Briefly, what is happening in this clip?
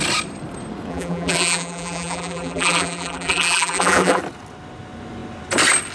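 A dog barks several times, short separate barks. Between the barks a Redcat Earthquake 8e electric RC truck drives along the asphalt.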